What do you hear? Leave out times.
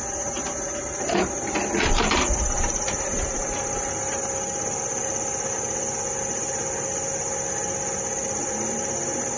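VCR loading a VHS tape.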